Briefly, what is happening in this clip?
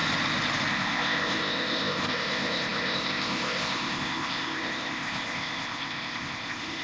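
A lorry's diesel engine running steadily while it powers a truck-mounted hydraulic knuckle-boom crane lifting a precast hollowcore concrete slab, its pitch stepping up and down a few times as the crane works. Several short sharp knocks sound over it.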